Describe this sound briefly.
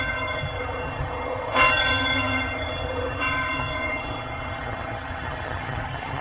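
Church steeple bell tolling.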